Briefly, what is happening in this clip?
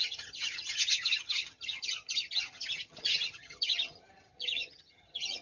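Several budgerigars chattering and warbling, a dense run of quick chirps and clicks that thins briefly a few times.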